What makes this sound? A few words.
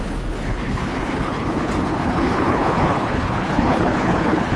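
traffic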